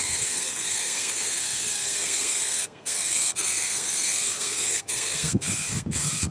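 Aerosol can of spray adhesive hissing in long sprays, broken by short pauses, with a few short spurts near the end.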